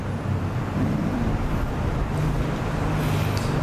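Loud low rumbling noise, with a steady low hum setting in about halfway through.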